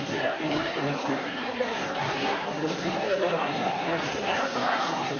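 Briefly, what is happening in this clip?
Many students talking at once in a lecture hall: steady overlapping chatter with no single voice standing out.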